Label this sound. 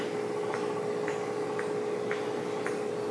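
ticking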